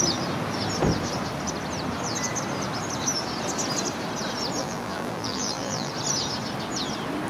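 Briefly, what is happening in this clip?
A flock of Japanese pied wagtails (white wagtails) calling to one another as they settle into a communal roost in an evergreen oak. The calls are many short, high, falling notes in quick succession, over a steady hum of traffic.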